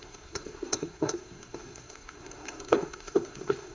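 A utensil stirring pizza-base batter of flour, oil and milk in a ceramic mug: faint, irregular clinks and scrapes against the mug.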